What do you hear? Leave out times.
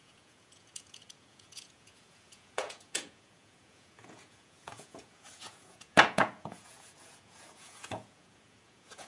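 A small toy car handled in the fingers: scattered faint clicks and scrapes.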